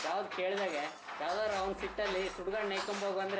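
A man talking, with frequent short sharp clicks and clinks sounding in the background throughout.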